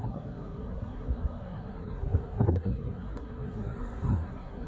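Gusty wind buffeting a phone's microphone: a low, rumbling rush with stronger gusts about two and a half and four seconds in.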